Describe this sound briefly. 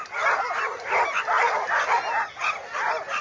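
A team of Alaskan husky sled dogs barking and yelping all together without a break.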